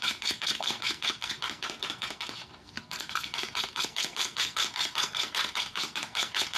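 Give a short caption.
Raw eggs being beaten briskly in a small plastic tub.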